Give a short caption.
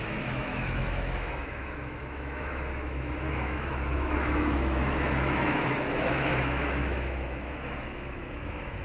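Road traffic.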